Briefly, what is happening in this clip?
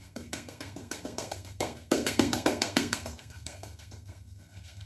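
Shaving brush swirling wet soap lather on the face: rapid, faint scratching brush strokes.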